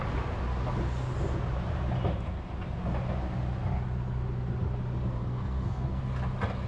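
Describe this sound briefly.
A motor vehicle engine droning steadily, with road noise over it and a few faint knocks.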